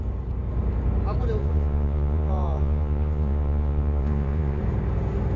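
A fishing boat's engine running steadily, a constant low hum under a few short bursts of voices.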